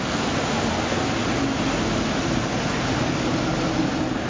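Busy city street ambience: steady, even noise of traffic and pedestrians, with no single sound standing out.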